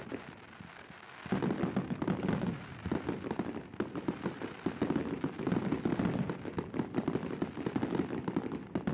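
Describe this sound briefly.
Fireworks display: a dense run of bangs and crackling from shells bursting overhead.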